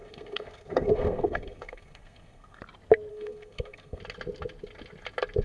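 Underwater sound picked up by a camera below the surface: scattered sharp clicks and crackles throughout, with a louder rush of noise about half a second in and one sharp knock about two and a half seconds in.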